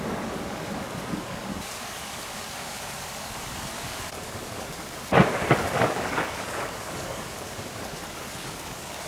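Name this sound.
thunderstorm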